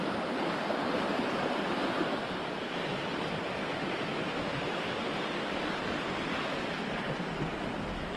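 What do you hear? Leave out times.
Rushing water of the upper River Barle, a shallow moorland river, running fast over stony riffles.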